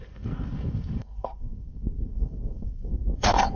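A single 20-gauge shotgun blast about three and a half seconds in, fired at a duck in flight; it is the loudest sound here. Wind rumbles on the microphone before it.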